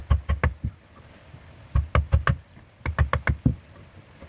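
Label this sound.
hammer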